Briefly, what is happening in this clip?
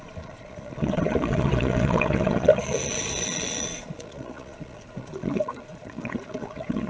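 Scuba diver breathing through a regulator underwater: short hissing inhales through the demand valve with a thin whistle, and low bubbling bursts of exhaled air.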